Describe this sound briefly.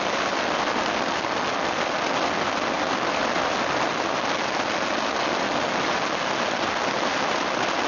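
Steady rain falling on the fabric of a small tent, heard from inside the tent.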